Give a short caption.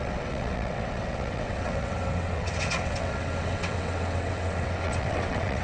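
Distant crane's engine running with a steady low hum, with scattered clanks and knocks as it picks up pieces of the demolished dry kiln and loads them for hauling.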